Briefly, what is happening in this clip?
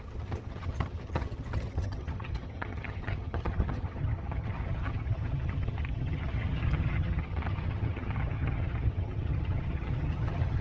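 Mountain bike riding down a gravel trail: wind buffeting the camera microphone and tyres crunching over gravel.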